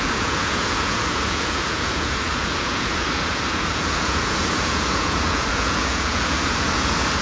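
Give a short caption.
Electric multiple unit pulling away from the platform.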